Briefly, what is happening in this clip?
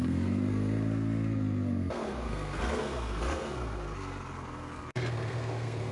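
Ski-Doo snowmobile engines running in short cut-together clips: a steady engine note that swells and eases.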